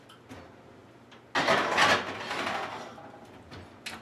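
A wall oven being loaded: a few light clicks, then about a second and a half in a sudden loud sliding, scraping rush of the oven door and rack that fades out over about two seconds.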